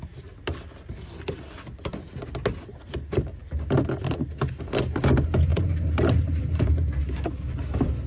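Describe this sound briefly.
Plastic engine air box of a 2021 Subaru Forester being closed over a new air filter: scraping and knocking of plastic as the lid is worked into place.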